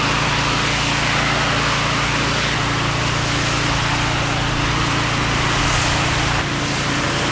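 Pressure washer running steadily, its engine humming under the hiss of the high-pressure water jet rinsing block paving; the sound dips slightly about six and a half seconds in.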